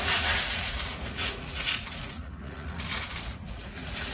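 Dry rice grains trickling from a glass jar into a plastic container on a kitchen scale, a faint patter.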